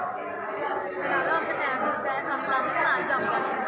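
Chatter of several people talking over one another in a large, busy room.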